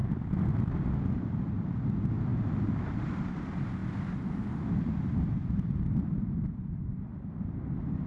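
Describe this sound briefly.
Rushing air from a paraglider in flight buffeting the camera's microphone.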